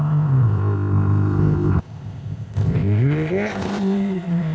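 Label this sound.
car exhaust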